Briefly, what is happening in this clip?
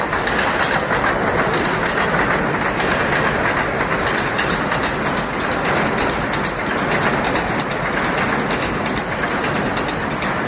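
New York City subway train of stainless-steel R160 cars running along an elevated steel viaduct.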